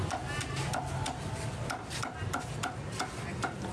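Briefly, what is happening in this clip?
Cleaver chopping roast meat on a thick wooden chopping block, a fast, irregular run of sharp chops.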